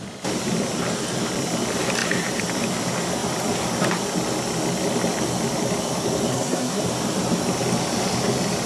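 Steady hiss and bubble of staghorn sumac dye simmering in a can on a wood stove, with the axe head steeping in it to blacken the steel. A couple of faint clicks sound over it.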